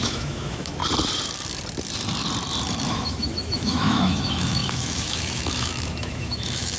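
Fishing reel faintly clicking and whirring, with fine rapid ticks, as line is worked against a hooked fish.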